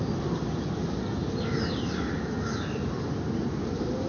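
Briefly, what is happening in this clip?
Birds calling over a steady background rumble: a few high, quickly falling chirps.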